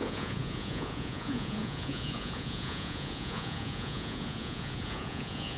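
Steady outdoor ambience: a constant high insect drone with faint, indistinct voices of people now and then.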